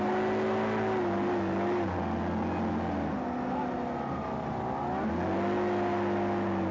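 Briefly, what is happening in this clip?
Hovercraft engine running, its pitch rising and falling several times with the throttle.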